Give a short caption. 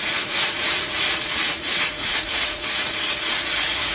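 Gasless flux-core MIG arc from a Flameweld MTA1650 multiprocess welder, running a bead on thin mild-steel exhaust pipe.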